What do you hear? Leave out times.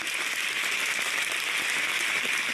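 Audience applauding steadily.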